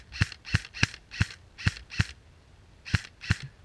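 Airsoft rifle firing a string of about nine single shots, each a sharp snap, roughly three a second, with a break of about a second in the middle.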